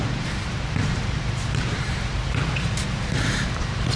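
A basketball being dribbled on a concrete court: about five bounces, evenly spaced just under a second apart.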